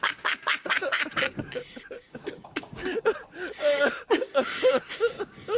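A man laughing in short breathy bursts, breaking into higher, voiced chuckles in the second half.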